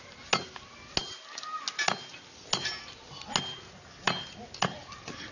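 A knife chopping raw duck on a wooden log used as a chopping block: seven sharp chops at uneven intervals, about one every two-thirds of a second.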